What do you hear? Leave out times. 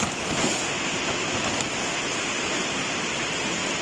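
Steady, even noise of screw-factory machinery.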